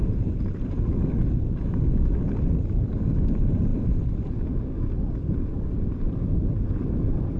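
Mountain bike riding fast along dirt singletrack: wind rumbling over the microphone and tyres rolling on packed dirt, a steady low rumble that wavers throughout.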